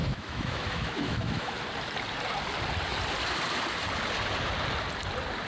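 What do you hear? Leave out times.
Sea waves washing and swelling in slow surges.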